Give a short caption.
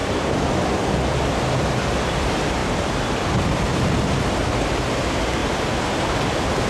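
Steady rushing noise of a river in flood, running fast and high beneath a bridge, with an uneven low rumble underneath.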